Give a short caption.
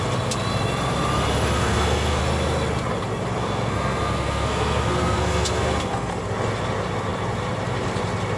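Inside the cab of a semi-truck driving through city traffic: a steady low diesel engine drone with road noise, swelling and easing as the truck speeds up and slows. Occasional short sharp clicks sound over it.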